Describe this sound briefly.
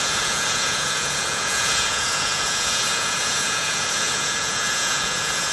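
Radio-controlled scale Alouette II helicopter hovering and flying low.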